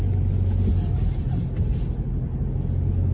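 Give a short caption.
Car cabin noise while driving on a wet road: a steady low rumble of engine and tyres that swells and eases a few times, with a few faint clicks.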